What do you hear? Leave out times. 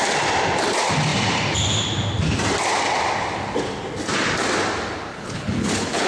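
Squash rally: the ball struck by rackets and hitting the court walls in a string of sharp impacts at irregular intervals, with short high squeaks of shoes on the wooden court floor in between.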